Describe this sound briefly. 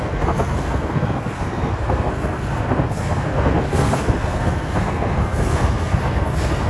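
Strong wind buffeting the microphone, a continuous low rumble, over the rush of choppy water, with repeated surges of hiss from wind and spray.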